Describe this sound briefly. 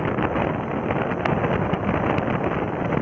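Steady wind rushing over the microphone of a motorcycle cruising at about 55–60 km/h, with the bike's engine and road noise blended in.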